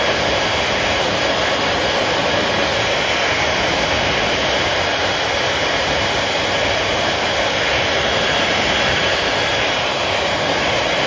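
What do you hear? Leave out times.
Handheld hair dryer blowing air steadily onto long hair, with a faint steady whine from its fan motor.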